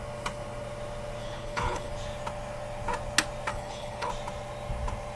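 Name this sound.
computer mouse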